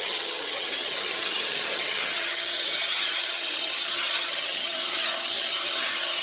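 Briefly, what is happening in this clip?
Handheld electric marble cutter grinding through a concrete kitchen shelf slab with a steady loud cutting noise.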